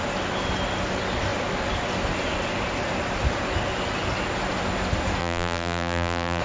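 Steady rushing and splashing of water: an even hiss that holds at a constant level throughout.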